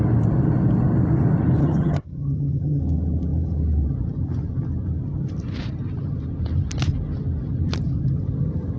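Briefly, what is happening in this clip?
Steady road and engine rumble inside a moving taxi's cabin.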